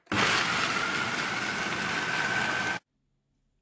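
Ninja Auto-iQ 1500-watt countertop blender starting up and crushing frozen apricot pieces: a loud, steady motor run with a whine that creeps slightly upward in pitch. It starts a moment in and cuts off suddenly just under three seconds later.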